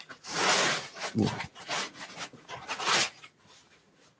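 High-density foam packing pieces rubbing and scraping against a box as they are pulled off it, in several short strokes, the longest about a second in.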